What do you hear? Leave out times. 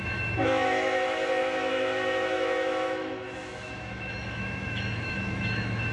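Canadian National diesel locomotive's air horn sounding long, long, short, long, the grade-crossing signal.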